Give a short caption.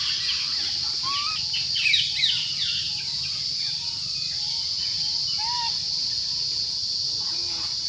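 Outdoor ambience: a steady high-pitched insect drone.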